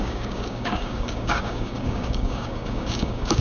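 A metal spoon stirring baking soda into thick cream in a small bowl: soft scraping with a few light clicks of the spoon against the bowl.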